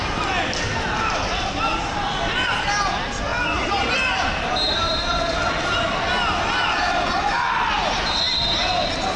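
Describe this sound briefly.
Referees' whistles blowing in short, shrill blasts several times.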